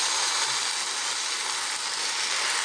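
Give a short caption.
Dosa batter sizzling steadily on a hot, lightly oiled non-stick pan as it is ladled on.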